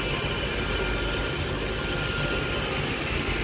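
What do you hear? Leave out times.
Class 323 electric multiple unit trains running along a station platform.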